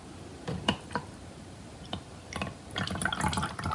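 Cold isopropyl alcohol poured from a plastic jug into a plastic cup of liquid, a faint pouring sound that starts about two and a half seconds in, after a few light clicks.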